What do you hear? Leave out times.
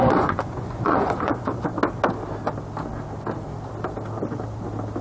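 Plastic back housing of a CRT computer monitor being knocked loose and pulled off.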